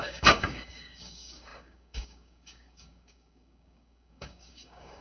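Handling of a glass measuring cup: two sharp knocks in the first half-second, a softer knock about two seconds in, then faint taps and rubbing.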